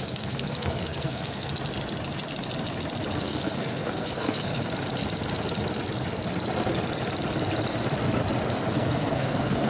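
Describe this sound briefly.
Two live-steam Gauge 1 Aster BR 86 tank locomotives working a train together, with a steady hiss of steam exhaust.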